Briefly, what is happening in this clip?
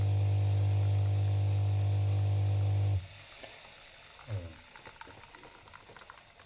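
Single-cup pod coffee maker brewing.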